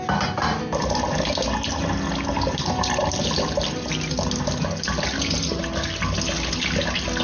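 Kitchen faucet running in spray mode onto hands rinsing raw chicken liver and gizzards over a stainless steel sink, a steady splashing. Two sharp knocks come just under half a second in.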